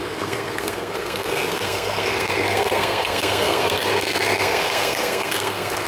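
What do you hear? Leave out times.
Tenshodo HO-scale Kuru 144 and Kumoru 145 two-car model electric train, motorized with a Power Truck, running on the track: a faint rumble of wheels and motor with many small clicks over rail joints and turnouts.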